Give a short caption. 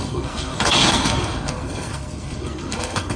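Domestic pigeons cooing, with a few short rustling bursts.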